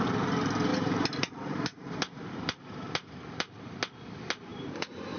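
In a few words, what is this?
hammer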